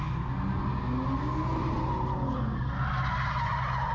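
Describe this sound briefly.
Ford Falcon drift car sliding, its tyres squealing over the engine as the revs rise and fall again and again.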